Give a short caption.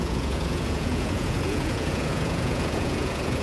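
Vehicle engine idling close by: a steady low hum with traffic noise.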